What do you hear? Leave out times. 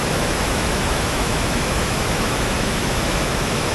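Ryuzu Falls, a cascading waterfall in heavy flow: water rushing steadily and loudly with no break or change.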